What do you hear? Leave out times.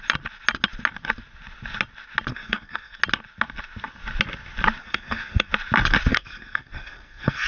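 Noise from a GoPro strapped to a dog's chest as the dog moves about: irregular knocks, rattles and rubbing of the camera in its mount, with thuds from the dog's movement.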